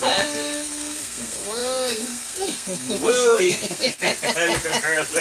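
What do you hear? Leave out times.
Frying pan of pork and tomato gravy sizzling on the stove, with a person's voice making short wordless sounds over it.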